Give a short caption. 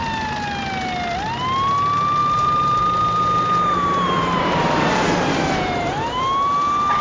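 Police car siren wailing in slow cycles.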